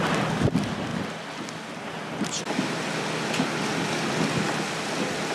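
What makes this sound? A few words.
wind and rain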